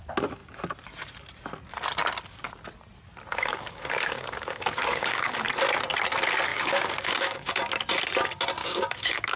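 A few knocks as a steel cooking pot is handled, then, from about three and a half seconds in, hot water pouring from the pot into a plastic colander, with the boiled snail shells clattering against each other and the plastic as they tumble out.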